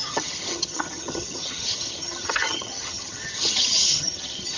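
Footsteps rustling and crackling over dry leaves and gravel, with scattered sharp clicks and a few short bird chirps.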